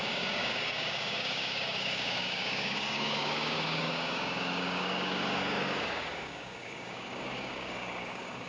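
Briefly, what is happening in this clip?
Car engine running as the car pulls away.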